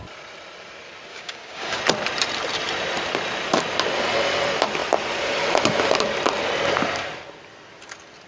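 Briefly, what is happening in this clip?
A car engine runs with a low, steady hum that slowly grows louder.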